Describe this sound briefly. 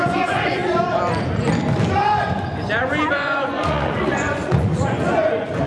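Basketball bouncing on a hardwood gym floor during play, in a large, echoing gym, with spectators' voices throughout.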